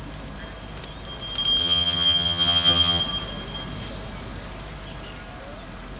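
A small bell rung rapidly, a bright jingling ring that starts a little over a second in and stops about four seconds in.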